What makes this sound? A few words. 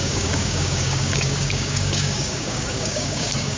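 vehicle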